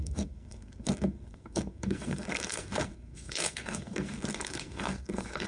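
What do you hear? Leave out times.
Hands squeezing and stretching a glossy white-glue slime packed with foam chunks and foam beads, giving irregular sharp crackles and clicks.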